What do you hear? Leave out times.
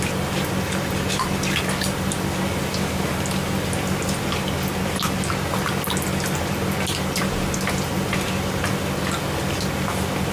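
Chopsticks stirring rice and chopped vegetables in broth in a stainless steel pan: soft wet sloshing with scattered small clicks against the pan. A steady low hum runs underneath.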